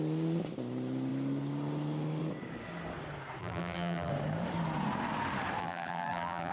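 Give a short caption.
Mitsubishi Lancer Evolution rally car's turbocharged four-cylinder engine revving hard as it accelerates through the gears. The pitch climbs and breaks at each upshift.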